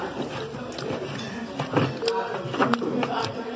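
Voices of people talking in the background, with a few sharp knocks of a knife coming down on a wooden cutting board about halfway through and near the end.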